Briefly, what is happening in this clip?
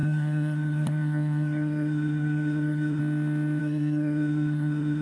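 Electric motor and propeller of a Skywalker FPV plane in flight, heard loud from the onboard camera.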